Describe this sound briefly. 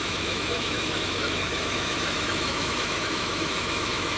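A charter coach idling, a steady engine hum, with people talking in the background.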